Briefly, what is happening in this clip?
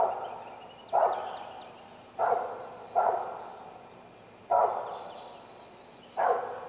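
A series of short, sharp animal calls or barks.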